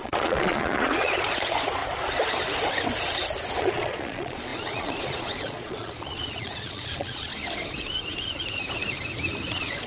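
Spinning reel's drag buzzing as a hooked hairtail pulls line off, starting suddenly about half a second in and running on unevenly. The drag has been set loose so the fish doesn't tear free.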